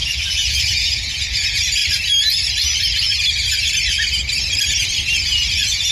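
Many small birds chirping at once in a dense, unbroken chorus.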